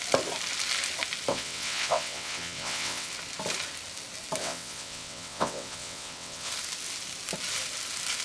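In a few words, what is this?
stir-frying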